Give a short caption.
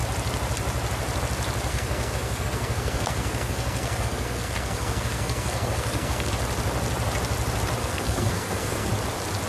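Steady rain hiss over a low steady rumble.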